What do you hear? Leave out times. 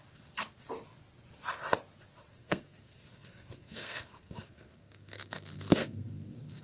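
Foam sponge being plucked and torn by hand off a scouring pad: many short, irregular tearing crackles.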